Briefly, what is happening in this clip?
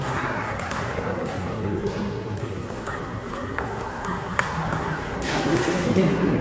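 Table tennis rally: the celluloid-style plastic ball clicking off the rackets and bouncing on the table, in a string of sharp irregular clicks.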